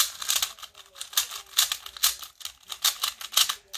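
MoFang MF2 2x2 speed cube being turned quickly by hand: rapid, uneven plastic clicking and clacking as the layers snap round, with a few brief pauses.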